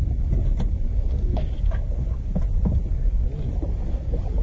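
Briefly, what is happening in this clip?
Steady low rumble on a small fishing boat, with a few light knocks.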